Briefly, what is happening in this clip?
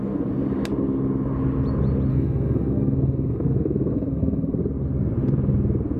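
Two Mi-8-type military helicopters circling low overhead: the steady, pulsing drone of their main rotors and turbine engines. A few faint, short high chirps sound over it.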